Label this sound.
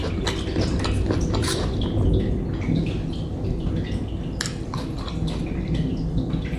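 rumble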